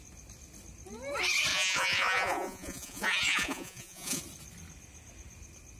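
Two cats fighting: a short rising yowl breaks into a loud hissing screech about half a second in, and a second, shorter screech comes about a second later.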